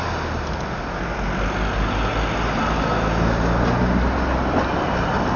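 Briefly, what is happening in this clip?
City traffic heard from a moving bicycle: cars and trams going by, with wind buffeting the microphone in a strong headwind.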